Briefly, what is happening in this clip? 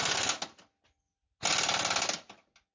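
Impact wrench driving in a rear control-arm bolt in three bursts of rapid hammering.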